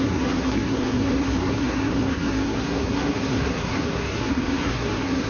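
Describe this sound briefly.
Server rack cooling fans and data-center air handling running steadily: an even whooshing noise with a steady low hum.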